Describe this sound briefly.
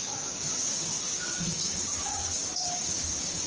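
Outdoor ambience: a steady high-pitched hiss with faint, scattered bird chirps.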